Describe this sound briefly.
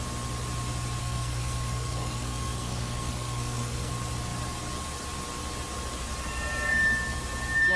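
Steady hiss and a constant hum from an old videotape recording.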